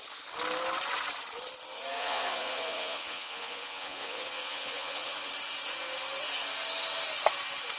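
Sandpaper rubbed by hand over the pitted steel of a 1970s Mastercraft axe head, a rough scratching that stops suddenly about one and a half seconds in. Quieter rubbing follows as the head is wiped with a cloth, with a quick run of light scratches partway through.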